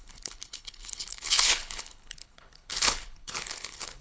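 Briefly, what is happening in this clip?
Trading-card pack wrappers being torn open and crinkled, with cards shuffled between the hands.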